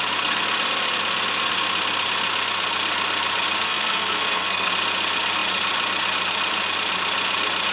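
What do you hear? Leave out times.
Rover Mini's A-series four-cylinder engine running with an open pod air cleaner fitted, with a loud rushing intake sound.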